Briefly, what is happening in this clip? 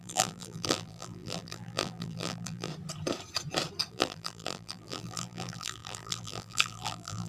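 Close-miked eating of rajma and rice by hand: a steady run of wet mouth clicks and chewing, with crunching.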